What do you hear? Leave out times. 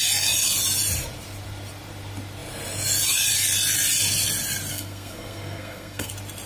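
Steel knife blade scraped in strokes across an abrasive surface during sharpening.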